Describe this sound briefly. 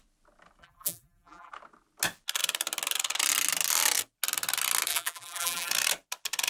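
Small magnetic balls clicking sharply as they snap together, with stretches of rattling and rubbing as sheets of the balls are slid, bent and pressed into shape, and a flat metal blade pressed along the rows.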